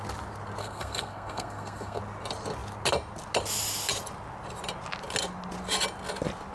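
Small backpacking gas stove being screwed onto an isobutane canister and its folding metal pot supports swung out: scattered metallic clicks and scrapes, with a short hiss about three and a half seconds in.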